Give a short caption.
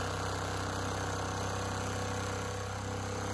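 LEGO V-twin vacuum engine running steadily, its plastic pistons and linkages making a fast, continuous mechanical rattle over a low hum.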